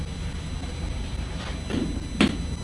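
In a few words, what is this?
blender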